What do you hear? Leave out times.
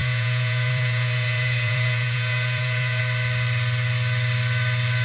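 Hobby CNC router cutting with a small end mill: the spindle motor and Xylotex-driven stepper motors run steadily, a strong low hum with several constant whining tones above it.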